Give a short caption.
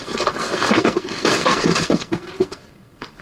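Rummaging in a cardboard box of plastic decorations: irregular rustling and light knocking of plastic and cardboard.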